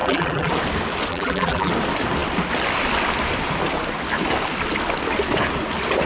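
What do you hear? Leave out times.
Seawater washing and splashing in a steady rush.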